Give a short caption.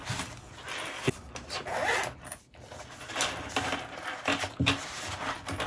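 Zipper on a 1000D Cordura nylon organiser pouch being run in a series of short irregular pulls, mixed with the scrape and rustle of the stiff nylon being handled and pushed at.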